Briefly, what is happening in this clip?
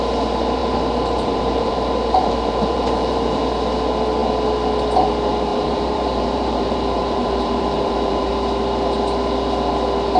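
Steady machine hum and hiss with a faint steady whine that sinks slightly in pitch, broken by three soft clicks.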